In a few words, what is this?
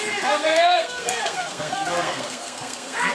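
shouting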